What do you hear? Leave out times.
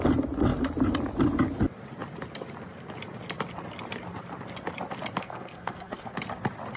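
Push broadcast spreader rattling with rapid, continuous clicking from its gears and spinner as it is wheeled across a lawn, throwing out coffee grounds.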